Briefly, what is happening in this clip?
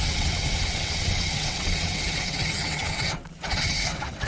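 A few short hisses of starting fluid sprayed into the carburetor.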